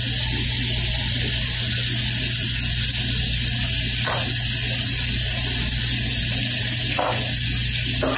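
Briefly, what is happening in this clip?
Paneer cubes sizzling as they fry in a little oil in a pan: a steady, even hiss.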